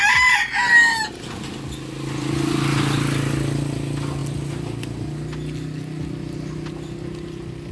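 A rooster crows once near the start, a loud call lasting about a second and a half. A steady low hum follows, swelling and then slowly fading.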